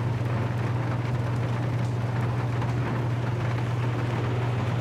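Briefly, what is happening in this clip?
Steady background hiss with a constant low hum underneath and faint scattered ticks: room tone.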